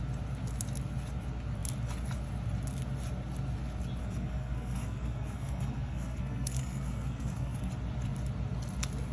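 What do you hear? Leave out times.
Clear slime being squeezed and stretched by hand, giving scattered small crackles and pops, over a steady low hum.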